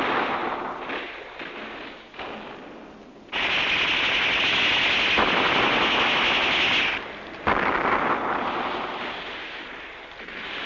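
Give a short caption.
Battle soundtrack of sustained machine-gun and rifle fire that swells and fades in waves.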